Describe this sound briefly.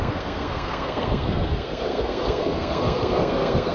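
Wind buffeting the microphone over surf washing across shore rocks.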